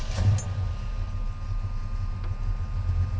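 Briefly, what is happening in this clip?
1977 Chevy C10 engine with a lumpy cam, fed by an Edelbrock carburetor, running at a steady idle of about 850–900 rpm.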